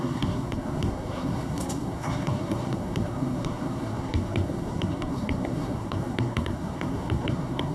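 Stylus ticking and tapping on a tablet's glass screen during handwriting: faint, sharp, irregular clicks that come thicker in the second half.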